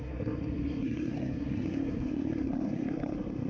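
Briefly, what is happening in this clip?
Dirt bike engine running steadily at low speed, its note shifting up and down with the throttle, with occasional rattles and knocks from the bike over the rough lane.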